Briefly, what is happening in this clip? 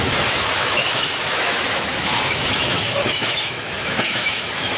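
Container freight wagons rolling past at speed, their steel wheels clattering over rail joints in a steady clickety-clack.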